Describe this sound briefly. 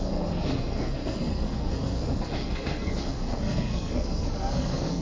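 JR West 115 series electric train heard from inside while running at speed.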